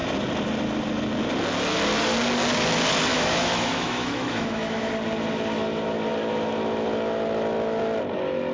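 Two Outlaw Drag Radial race cars, one a Fox-body Ford Mustang, launching off the line about one and a half seconds in and running flat out down the drag strip. The engines are loudest just after the launch, and their pitch climbs in steps as they shift gears.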